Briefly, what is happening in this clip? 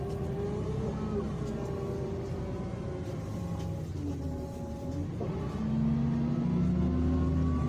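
Mercedes-Benz O345 city bus diesel engine running steadily.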